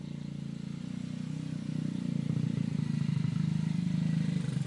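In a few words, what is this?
engine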